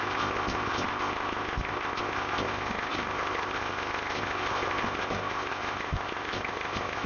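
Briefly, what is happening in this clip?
Tractor engine running steadily.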